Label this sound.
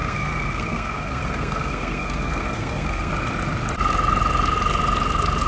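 barge engine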